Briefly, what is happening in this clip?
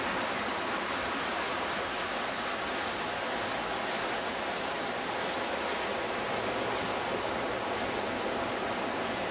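Steady rushing and splashing of a fountain: a vertical water jet falling into its basin and water spilling over a long ledge into a shallow pool.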